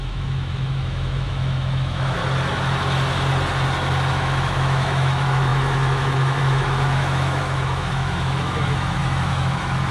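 A yacht's diesel generator running steadily, with a strong deep hum; its rushing mechanical noise grows louder about one and a half seconds in and holds there.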